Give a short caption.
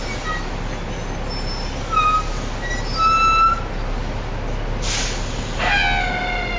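Riding inside a city bus: steady engine and road rumble, with short high-pitched squeaks scattered through the first part.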